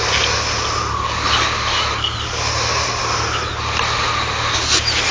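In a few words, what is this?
breathing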